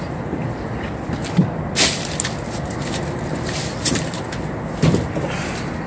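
A few short knocks and clicks over a faint steady background, the sharpest about one and a half and two seconds in, from a man pulling off work gloves and moving about on a wooden deck.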